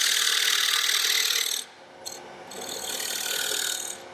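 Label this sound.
wood lathe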